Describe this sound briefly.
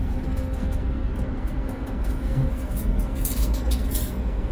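Konstal 105Na tram heard from the cab: a steady electrical hum over a low rumble, with a few sharp clicks and knocks scattered through. The rumble grows louder.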